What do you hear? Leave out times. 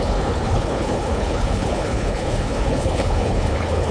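Steady road traffic noise from nearby bridges.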